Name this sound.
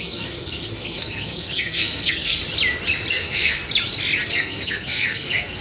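birds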